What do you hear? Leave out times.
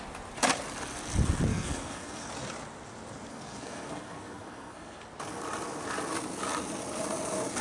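Skateboard wheels rolling over rough asphalt, swelling and fading as the rider passes, with several sharp clacks of the board hitting the ground.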